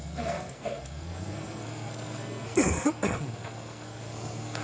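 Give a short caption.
John Deere 648 grapple skidder's diesel engine working as the machine drags logs, its note rising and falling with the throttle. Two short, sharp, loud bangs cut through.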